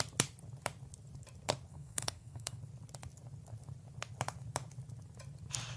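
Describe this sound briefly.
Wood fire crackling with scattered sharp pops over a low steady hum.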